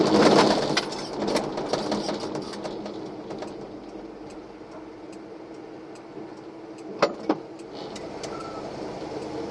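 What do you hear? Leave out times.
Cab noise of a 1988 GMC/Chevrolet one-ton pickup with a small-block V8 under way: a steady engine and road drone. A few sharp knocks and rattles come from the loose cab fittings and the stiff ride over bumps.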